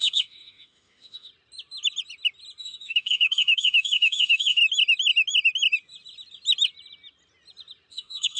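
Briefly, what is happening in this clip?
Wood sandpiper calling.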